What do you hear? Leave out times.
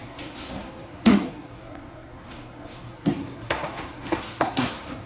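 Wooden beehive frames of old dark comb knocking and clattering against one another and the stainless-steel tank of a steam comb press as they are packed in by hand. There are a handful of sharp knocks.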